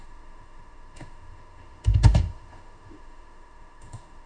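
Computer keyboard keystrokes and mouse clicks: a few scattered clicks, with one louder thump about two seconds in.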